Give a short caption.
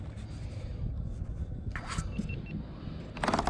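Wind rumbling on the microphone, with several short scraping and rustling sounds.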